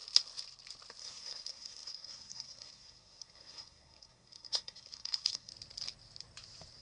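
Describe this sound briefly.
Plastic wrapping crinkling and tearing as a box of trading cards is unwrapped and opened.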